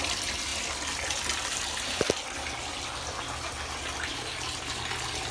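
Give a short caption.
Water running steadily from the tap into a bathtub.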